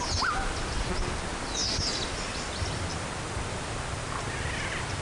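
Bush ambience: a few short, high bird chirps about half a second and one and a half seconds in, with fainter calls near the end, over a low steady rumble.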